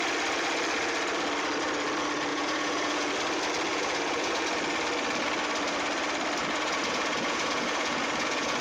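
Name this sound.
outboard motor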